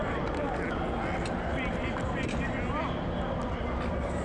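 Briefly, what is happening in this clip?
Indistinct shouts and voices of players and coaches at a football practice over a steady background hum.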